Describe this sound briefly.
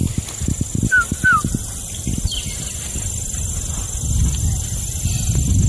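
Footsteps and rustling in grass, with a steady high drone underneath and two pairs of short high chirps.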